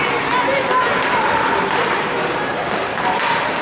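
Sound of a youth ice hockey game in an arena: short shouts and calls from players and onlookers over a steady scraping haze of skates on the ice, with a sharp clack of stick on puck about three seconds in.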